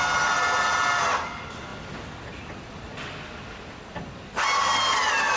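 Drill drilling out rivets in the aluminium skin of a Lancaster wing's trailing edge: a high whine, its pitch dipping slightly, that stops about a second in and starts again near the end.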